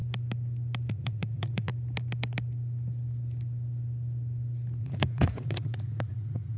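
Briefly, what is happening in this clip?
A steady low hum with scattered light clicks and scrapes on top.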